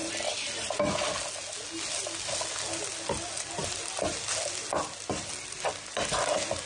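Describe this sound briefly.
Wooden spatula stirring and turning fusilli pasta in a frying pan: irregular scrapes and knocks against the pan over a continuous sizzle of frying.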